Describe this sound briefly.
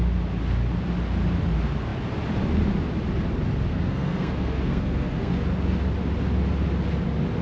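A ferry under way: its engine runs with a steady low hum over the rush of propeller wash churning behind the stern, with wind on the microphone.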